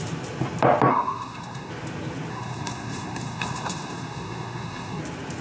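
Two sharp knocks of a hard object against kitchenware about half a second in, a fifth of a second apart, the second with a short ring. After that only faint, soft handling sounds while butter is spread over a flattened ball of roti dough.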